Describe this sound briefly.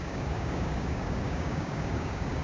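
Steady, choppy low rumble of wind buffeting the microphone.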